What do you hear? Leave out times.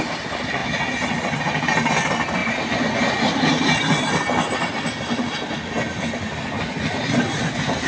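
Electric passenger train's coaches passing close by, the wheels clattering over the rail joints with a steady rumble and clickety-clack.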